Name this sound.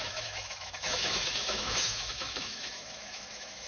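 water flow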